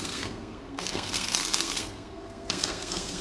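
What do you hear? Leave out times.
Electric arc welding on a steel pipe joint.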